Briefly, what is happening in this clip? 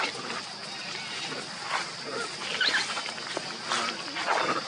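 Long-tailed macaques moving over dry leaf litter.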